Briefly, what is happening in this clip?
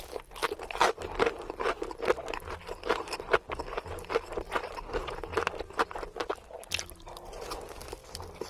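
Close-miked biting and chewing of crispy fried chicken: a dense run of crackling crunches from the fried breading, with louder crunches at each fresh bite, several times over.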